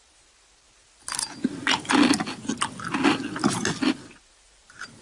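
Crunchy chewing of a mouthful of breakfast cereal, starting about a second in and going on for about three seconds as a run of crisp crunches.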